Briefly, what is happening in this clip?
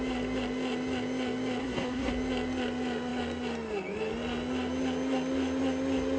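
Electric mixer grinder running at full speed, blending jamun fruit juice with a steady motor whine.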